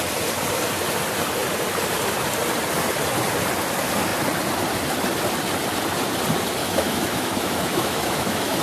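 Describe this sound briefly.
Turbulent, shallow stream rushing over stones and small rapids: a steady, even water noise that does not change.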